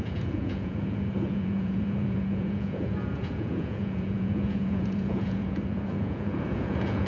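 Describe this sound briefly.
Passenger train running at speed, heard from inside the carriage.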